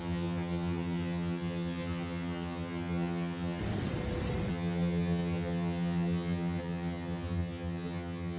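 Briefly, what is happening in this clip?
Steady low rumble and hiss of an airliner cabin's air system at the gate.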